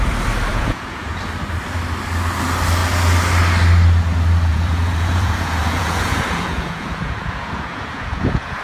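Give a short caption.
Street traffic.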